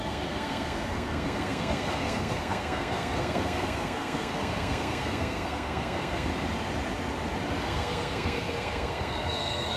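JR West commuter electric train running through the station at speed: a loud, steady rumble of wheels on rails. A high-pitched wheel squeal comes in near the end.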